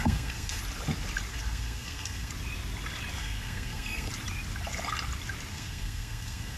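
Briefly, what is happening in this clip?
Low, steady wind rumble on the microphone.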